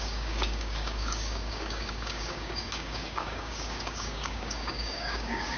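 Close-up chewing sounds: wet mouth clicks and smacks as a mouthful of fried food is eaten. Short high chirps in the background, with a longer two-tone call near the end.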